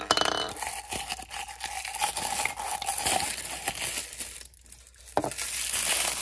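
Clear plastic shrink-wrap crinkling as it is torn and peeled off a small plastic toy cauldron, with a short lull about four and a half seconds in before a denser stretch of crinkling.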